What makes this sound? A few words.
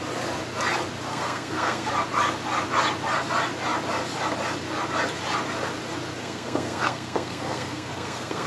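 stirring spatula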